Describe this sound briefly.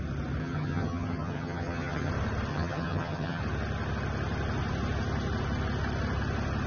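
Mercedes-Benz W124 300 TD's OM603 naturally aspirated six-cylinder diesel idling with its main fuel filter just replaced.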